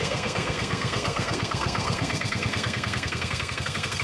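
Battery-powered ride-on toy car driving on asphalt: a steady, rapid rattle of its hard plastic wheels and drive motors.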